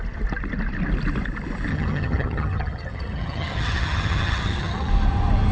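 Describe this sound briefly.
Underwater bubbling and breathing from a scuba diver's regulator, with a scatter of small clicks.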